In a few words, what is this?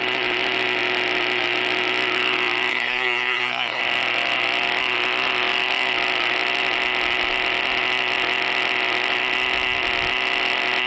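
nitro RC engine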